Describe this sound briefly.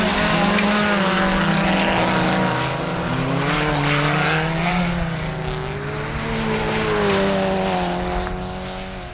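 Small 1400cc rallycross hatchbacks racing, their engines revving up and dropping back through gear changes.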